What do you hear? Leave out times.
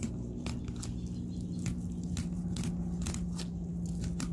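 Fillet knife cutting along a rainbow trout's spine, giving off irregular small crunches and clicks as the blade works past the bones. A steady low hum runs underneath.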